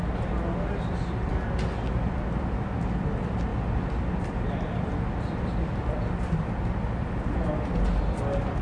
State St, Santa Barbara, CA, USA - Quiet Downtown Afternoon
A calm Friday afternoon in Downtown Santa Barbara, this recording was taken in a small courtyard just on the side of State Street outside a Metropolitan Theater. Wedged between a multitude of shops, theatres and cafes, we can hear the steady footsteps of people passing by, the clinking of cutlery from nearby eateries, and the distant flow of traffic--as well as some very quiet birds in the trees above.